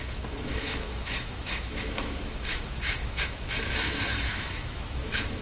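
Double-edge safety razor (Frank Shaving DE razor) scraping through lathered stubble in short strokes, a crisp rasp with each pass. There is a quick run of strokes about halfway through and two more near the end.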